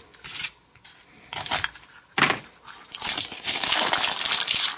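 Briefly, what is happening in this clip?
Clicks of a hard plastic toy capsule being handled and opened.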